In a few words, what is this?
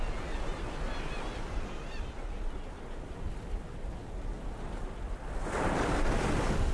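seagulls, waves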